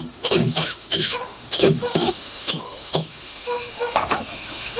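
A spatula scraping and stirring sliced cucumber in an aluminium wok, in about a dozen quick, irregular strokes over a steady sizzle from the pan.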